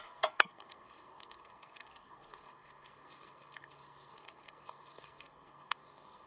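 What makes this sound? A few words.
metal kit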